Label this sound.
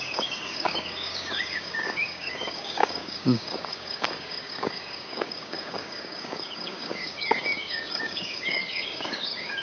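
footsteps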